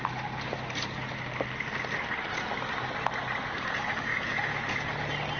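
A pirate-ship float on a trailer being towed slowly, with a steady vehicle hum and scattered clicks and knocks as the load rolls along.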